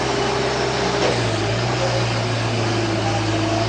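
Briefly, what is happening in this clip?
Combilift four-way forklift running with a steady low hum.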